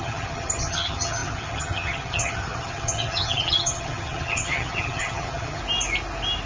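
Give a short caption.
Several wild birds singing and calling in the trees, a mix of varied chirps and short phrases.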